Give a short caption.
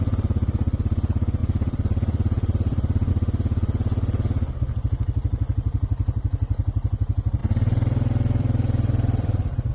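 A small engine running steadily at low speed, a continuous low hum whose tone shifts slightly a few times.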